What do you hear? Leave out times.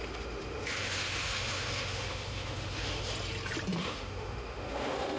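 Water pouring and running into a large aluminium cooking pot.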